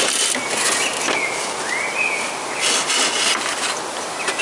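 Toyota Corolla's aluminium radiator scraping and rubbing against the surrounding panels as it is lifted out of its mounts, in a few short bursts, with a sharp knock about three seconds in.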